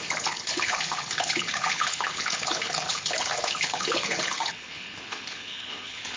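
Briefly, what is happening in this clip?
Kitchen tap running, the water splashing over a peeled onion held under it by hand.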